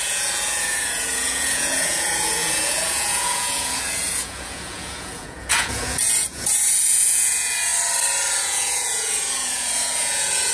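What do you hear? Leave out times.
Large pedestal grinding wheel grinding the edge of a steel chaff cutter blade made from leaf spring: a steady, high grinding hiss with a wavering pitch.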